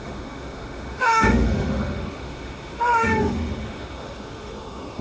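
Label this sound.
cat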